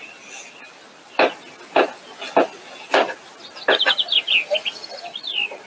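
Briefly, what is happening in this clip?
Kitchen knife chopping food on a cutting board.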